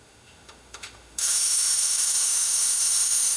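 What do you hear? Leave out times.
A few light clicks.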